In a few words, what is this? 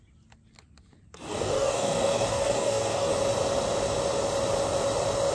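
bubble gun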